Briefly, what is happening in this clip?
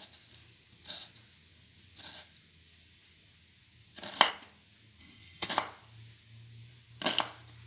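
Kitchen knife chopping onion on a wooden cutting board, sharp irregular knocks.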